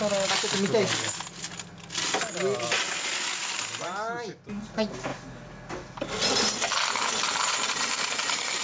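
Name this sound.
medal dispenser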